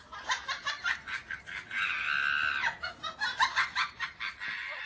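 A burst of high-pitched, shrieking laughter: rapid choppy cackles, with a long held squeal about two seconds in, then more quick cackles.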